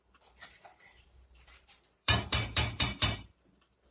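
Kitchen utensils knocking: faint light clicks, then five sharp strikes in quick succession, about four a second, a little past halfway.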